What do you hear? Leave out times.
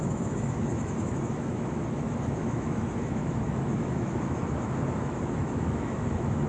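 Steady low rumble of distant city traffic.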